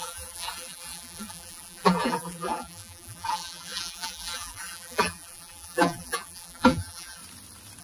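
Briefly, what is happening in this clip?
Potato strips and egg sizzling steadily in a shallow metal pan, with a metal spatula scraping and knocking against the pan several times as the food is turned.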